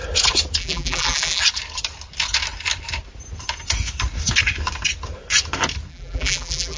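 Light, irregular metallic clicks and rattles of a choke cable and its small fittings being handled and fed through a car's dashboard console.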